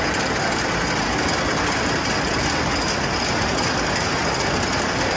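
24-spindle wire braiding machine running with its take-up unit winding the braided wire onto a reel: a steady mechanical rattle and hum at an even level.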